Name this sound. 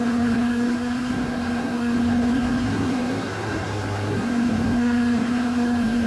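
vacuum cleaner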